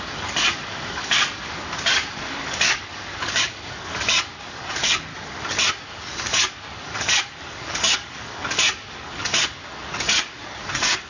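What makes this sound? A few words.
bag making machine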